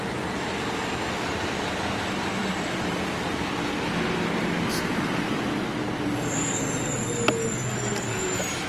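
Road traffic going by: a steady rush of road noise that swells slightly in the middle, with one sharp click about seven and a half seconds in.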